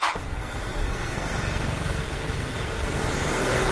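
Steady road traffic noise from a busy main road, after a short sharp click near the start.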